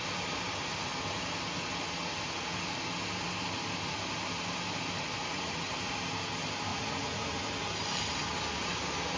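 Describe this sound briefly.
Sawmill band saw ripping a mahogany beam.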